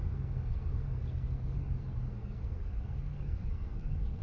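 Outdoor ambience: a steady low rumble, with a few faint short chirps and a thin, high, pulsing insect-like tone.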